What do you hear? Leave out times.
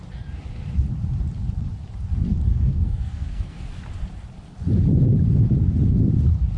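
Wind buffeting the microphone.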